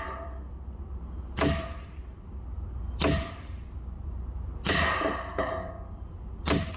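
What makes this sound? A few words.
air pistol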